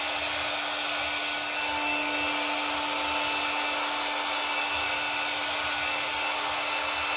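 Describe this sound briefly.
Electric blower motor running steadily: a continuous rush of air with a constant motor whine.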